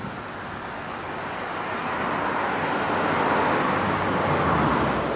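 A vehicle passing by: a broad rushing noise that swells to its loudest about three and a half to four and a half seconds in, then begins to fade.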